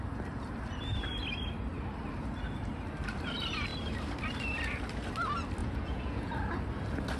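Water birds, gulls among them, giving several short, scattered calls over a steady low rumble.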